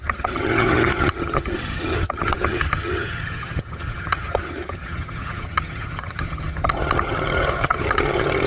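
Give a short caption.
Honda XR70 pit bike's single-cylinder four-stroke engine, bored out with an 88cc big bore kit and race cam, revving up and dropping back again and again under riding load.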